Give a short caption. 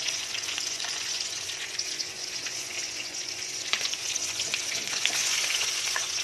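Whole dalagang bukid (redbelly yellowtail fusilier) sizzling and crackling in hot oil in a frying pan, with a few light clicks.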